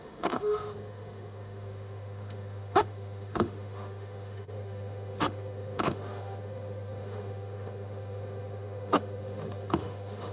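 Embroidery needle punching through fabric stretched taut in a hoop, about ten sharp taps at irregular intervals of a second or two, over a steady low hum.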